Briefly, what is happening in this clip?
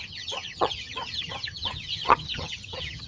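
A flock of young chicks peeping without pause in many short, high, falling chirps, with short clucks from the hens scattered throughout.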